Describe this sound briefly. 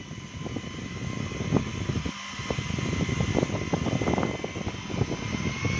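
A small PC CPU cooling fan switched on and spinning up.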